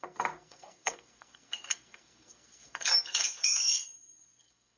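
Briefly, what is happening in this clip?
Metal clinks and knocks as an aluminium casting is taken out of a milling-machine vise and the steel parallels under it shift.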